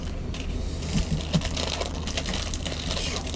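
Stiff clear plastic card holders being handled, a run of small clicks and crinkling rustle that is densest from about half a second in until near the end.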